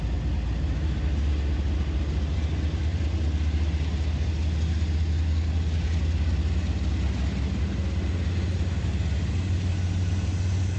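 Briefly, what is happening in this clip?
Florida East Coast intermodal freight train passing a grade crossing.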